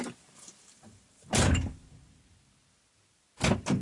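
Driver's door of a 2015 Ram 2500 pickup shut with a single loud thunk about one and a half seconds in. Near the end come two sharp clicks, the door latch releasing as the door is reopened. This is the close-and-reopen step of programming a remote starter module.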